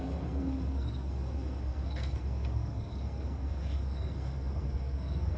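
Insects chirping in the open air: a steady high trill with short higher chirps repeating every half second or so, over a low steady rumble. A single click sounds at the very start.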